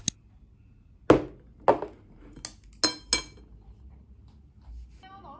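Chopsticks clinking against a ceramic plate and a small sauce dish: about seven sharp clinks with a short ring, spread over a few seconds.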